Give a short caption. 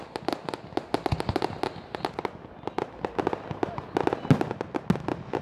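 Fireworks display.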